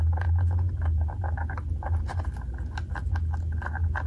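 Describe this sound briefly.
Dwarf hamster crunching dry compound food pellets.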